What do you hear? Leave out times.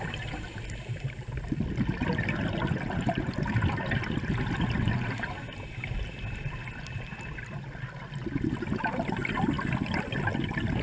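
Scuba regulator breathing heard underwater: a short hiss of inhaled air.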